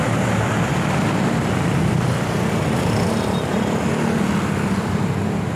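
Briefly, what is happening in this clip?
Steady road-traffic noise from motorcycles and scooters, heard from a moving bicycle among them.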